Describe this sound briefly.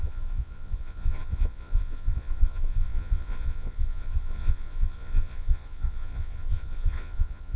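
Mountain bike ridden over rough forest trail, heard through a handlebar-mounted camera: a constant low rumble from vibration and wind on the microphone, with irregular rattles and knocks from the bike over bumps and roots.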